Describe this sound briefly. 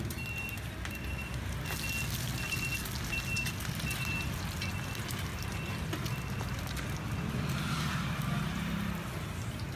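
Steady street-traffic rumble over oil sizzling on a large flat frying pan, with metal spatulas scraping and tapping as a fried rice-flour cake is turned and lifted out.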